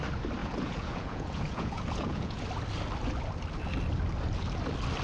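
Wind buffeting the microphone over choppy water lapping against a kayak's hull: a steady rushing noise with a low rumble.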